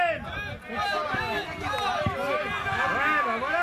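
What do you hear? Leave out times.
Many voices shouting and calling over one another, players and spectators at a football match.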